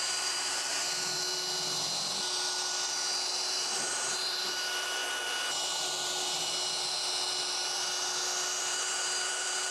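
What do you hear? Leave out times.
Cordless drill spinning a round bristle drill brush against a cleaner-soaked carpet floor mat: a steady motor hum with the brush scrubbing the fibres.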